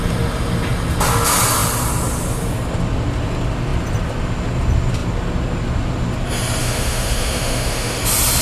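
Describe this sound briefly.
Amtrak Keystone passenger train running, heard from the car's vestibule: a steady rumble of wheels on track.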